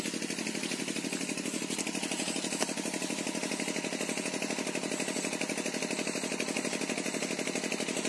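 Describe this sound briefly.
A small engine running steadily with an even, fast pulse.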